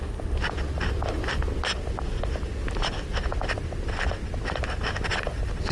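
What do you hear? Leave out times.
Footsteps crunching along a path.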